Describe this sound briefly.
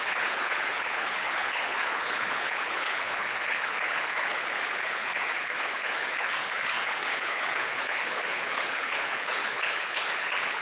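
Concert audience applauding, breaking out all at once and holding steady and full.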